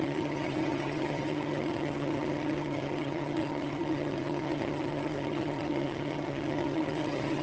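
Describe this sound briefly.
Drill press motor running at a steady speed with an even hum, spinning a wood and brass ring on a mandrel while it is hand-sanded with sandpaper.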